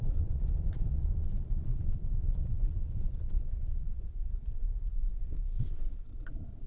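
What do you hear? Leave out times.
Volvo XC40 T5 AWD being driven: a loud, steady low rumble with scattered light knocks.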